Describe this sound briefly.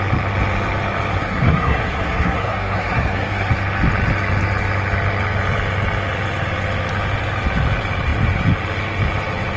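Tugboat's diesel engine running steadily at low speed, a deep even hum with overtones, slowly growing fainter.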